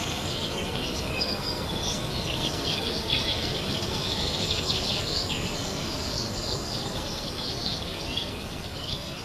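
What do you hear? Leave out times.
A chorus of many small songbirds chirping and twittering at once, their calls overlapping, over a steady outdoor background hiss.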